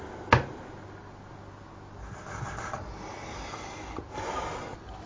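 Abrasive sharpening stone stroked along the tip of a kitchen knife blade on a guided sharpening system: a sharp click under half a second in, then two scraping strokes of the stone on the steel.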